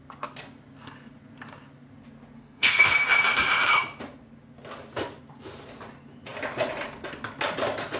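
Metal kitchenware clinking and clattering out of sight: scattered light clicks, then about two and a half seconds in one loud, ringing metallic clatter lasting just over a second, followed by more clinking and scraping near the end, over a faint steady low hum.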